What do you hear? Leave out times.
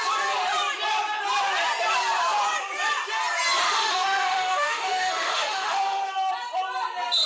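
Many voices shouting over each other, instructors yelling at cadets during push-ups in a large, echoing barracks room.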